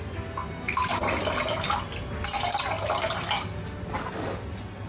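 Coconut milk dripping and trickling through a steel strainer into a steel pot as wet grated coconut pulp is squeezed by hand, in irregular bursts.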